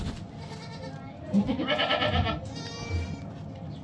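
A goat bleating once, a loud wavering call about one and a half seconds in, followed by a fainter, higher call a second later.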